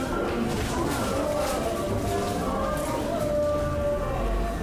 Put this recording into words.
A Saturday afternoon walk in the North Laines, Brighton. Northwards through the street market in Upper Gardener Street before turning right and right again and heading south down Kensington Gardens (which isn’t a garden but a street of interesting shops)…During my walk down Kensington Gardens I popped into the Crane Kalman Gallery to look at a series of Rock Photographs they have on dislay